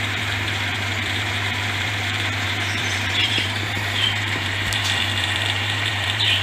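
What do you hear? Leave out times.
Steady low hum of aquarium equipment, such as air pumps and filters, with an even wash of running water over it. A few faint, short high chirps come through now and then.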